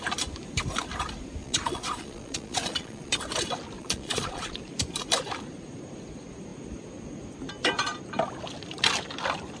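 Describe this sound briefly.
A long metal digging bar striking and prying among river stones and gravel in shallow water.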